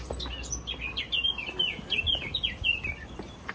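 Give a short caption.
A small songbird singing.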